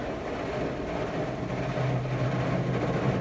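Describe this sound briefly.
Car engine running, heard from inside the cabin.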